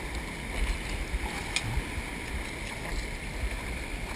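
Wind rumbling on the microphone over a faint, even wash of water, with a light tick just under two seconds in.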